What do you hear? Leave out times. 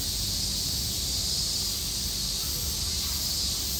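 Cicadas droning steadily in a high, slightly pulsing chorus over a low background hum.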